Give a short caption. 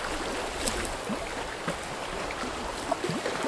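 Steady wash of small lake waves lapping at the shore, with wind and scattered light clicks and rustles.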